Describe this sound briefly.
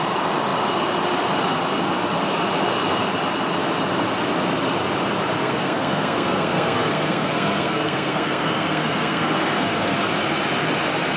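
Airbus A321's twin jet engines at takeoff thrust through the takeoff roll and liftoff.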